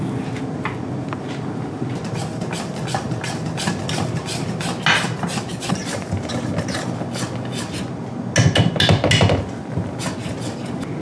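Wire whisk scraping and clicking against a stainless-steel bowl as cream is whipped by hand, with a louder run of rapid clicks about eight to nine seconds in.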